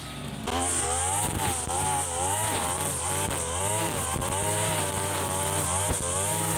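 Mitsubishi TU33 33 cc two-stroke backpack brush cutter idling, then from about half a second in revved up and down over and over as it cuts grass, with scattered sharp ticks.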